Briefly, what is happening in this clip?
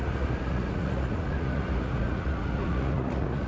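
Motorcycle riding at a steady speed: wind rushing over the microphone and the engine running underneath, with a faint steady high tone.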